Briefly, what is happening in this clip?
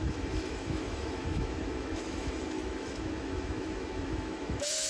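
Handheld plasma cutter, set at 50 amps and 57 psi, cutting through a steel concrete-saw blade. After a low rumble.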